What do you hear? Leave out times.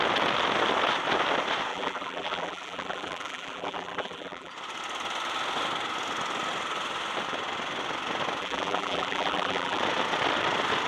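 A go-kart's Honda engine running as the kart pulls out of the pits and drives onto the track, heard with rattle and wind noise on the onboard camera.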